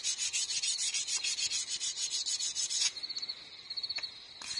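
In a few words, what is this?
insect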